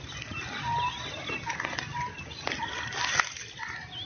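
Birds calling: short clear notes repeated about every half second, with higher chirps among them, over a low rustle and a couple of sharp clicks.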